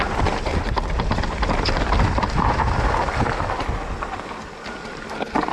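Commencal Meta enduro mountain bike riding over a rough dirt trail: tyres crunching and the bike rattling with many quick knocks over a low rumble, easing off about three and a half seconds in.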